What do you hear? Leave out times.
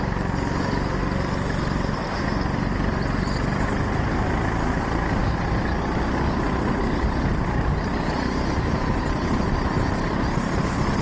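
Go-kart engine running steadily as the kart laps the track, heard from a camera mounted on the kart itself.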